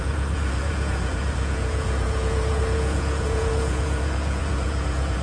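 Forklift engine idling steadily while the dyno roller is being set in place. A steady higher whine joins about two seconds in and drops out about two seconds later.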